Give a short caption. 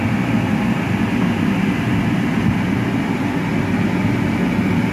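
Steady droning noise of a running fan, even and unbroken.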